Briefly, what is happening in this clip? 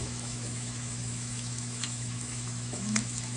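Pork belly and garlic cloves sizzling in fat on a raclette grill plate: a faint steady sizzle with scattered small pops and crackles, over a low steady hum.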